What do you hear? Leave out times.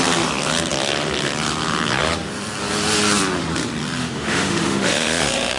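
Dirt bike engines revving as motocross bikes ride past on the track, their pitch rising and falling through the gears, with several passes one after another.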